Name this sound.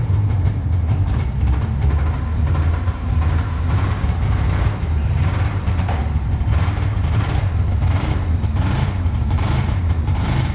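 snowmobile engine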